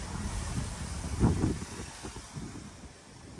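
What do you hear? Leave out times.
Car road and engine rumble heard from inside the cabin while driving through a road tunnel.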